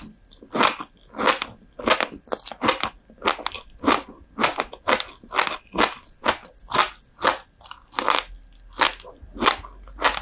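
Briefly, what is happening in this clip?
Close-miked chewing of salted herring roe (kazunoko) and flying fish roe.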